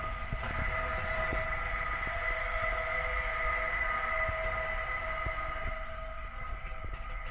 Tallinn, Baltijaam billboard pole - Tallinn, Baltijaam billboard pole (recorded w/ kessu karu)
hidden sound, resonance inside a metal support pole for an advertising billboard outisde Tallinns main train station